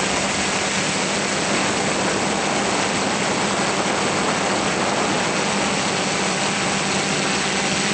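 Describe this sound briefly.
Electric motors and propellers of a camera drone, heard from on board.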